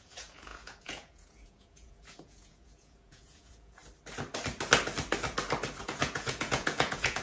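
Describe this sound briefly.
A tarot deck shuffled by hand.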